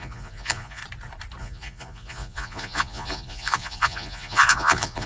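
Light, scattered metallic clicks and ticks as the 15 mm steering wheel nut is unscrewed from the column shaft by hand, with a quicker run of clicks about four and a half seconds in.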